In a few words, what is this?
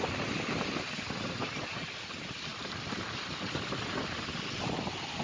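waves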